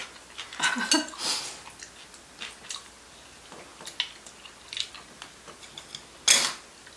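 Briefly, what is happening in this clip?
Chopsticks and spoons clinking and tapping against ceramic bowls and plates during a meal, in irregular, scattered clicks with a few louder knocks.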